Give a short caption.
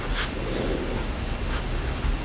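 Black Crayola crayon scratching faintly on drawing paper in a few short, separate strokes.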